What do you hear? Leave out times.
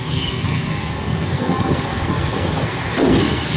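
Air compressor running steadily, pressurising the oil cooler for its air pressure test.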